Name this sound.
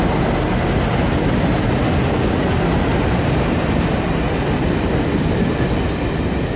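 freight train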